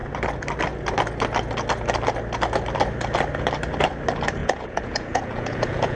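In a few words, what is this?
horse hooves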